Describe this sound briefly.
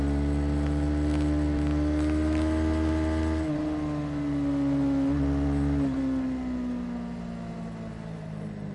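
Honda CB500 parallel-twin engine under way, its revs rising and falling through gear changes.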